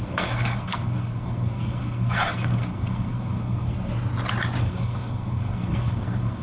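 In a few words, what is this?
toy packaging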